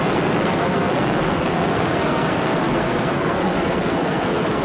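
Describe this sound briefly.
Harsh noise.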